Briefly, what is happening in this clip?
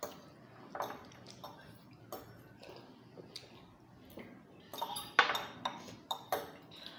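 A fork and a spoon clinking and scraping against glass bowls of noodles: scattered sharp clicks.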